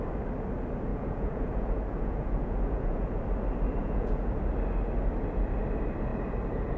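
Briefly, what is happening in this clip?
Train running.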